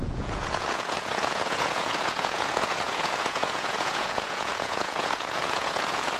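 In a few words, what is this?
rain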